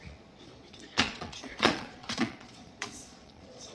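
A few sharp knocks and clacks as a plastic blender jar is handled and set onto its base on a kitchen counter.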